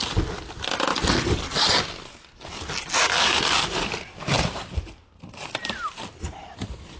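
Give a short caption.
Packing material being torn and crumpled as a boxed wheel is unpacked: irregular rustling, crinkling and ripping, with short pauses between bursts of handling.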